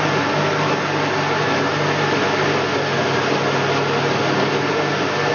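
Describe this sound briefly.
Countertop jug blender running steadily at top speed, its motor whirring as it purées fried mushrooms, cream and red wine into a sauce.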